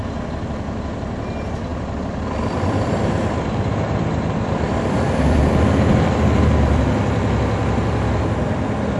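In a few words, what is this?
bus engine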